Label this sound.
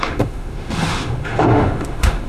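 handling sounds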